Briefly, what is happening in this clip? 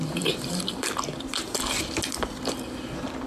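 Close-miked mukbang eating: soft mouth clicks and small rustles.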